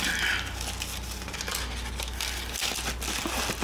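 Plastic candy packaging being handled: rustling and crinkling with scattered light clicks, two sharper clicks close together near the end.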